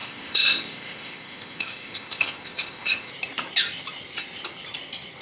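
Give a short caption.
Metal spoons and chopsticks clinking and scraping against ceramic plates and bowls while people eat, in quick irregular clinks.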